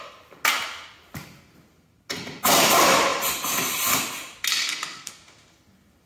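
Pneumatic impact wrench with a 3/4-inch socket run in several short bursts to loosen a tractor wheel's lug nuts; the longest burst, about a second and a half, comes near the middle.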